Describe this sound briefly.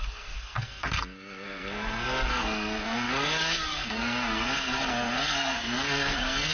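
Dirt bike engine revving up and down repeatedly as the bike is ridden hard, the pitch climbing and dropping with each burst of throttle and gear change.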